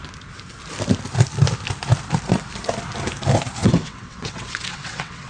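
Pocket knife cutting and prying through heavy corrugated cardboard along a stapled box seam: irregular scrapes and knocks starting about a second in, loudest about three and a half seconds in.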